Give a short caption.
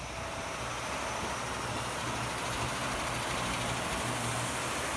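Heavy diesel trucks, among them a truck-and-trailer unit and a loaded logging truck and trailer, driving past one after another with engines running and tyre noise on the road, loudest as each goes by close. The passes break off abruptly from one to the next.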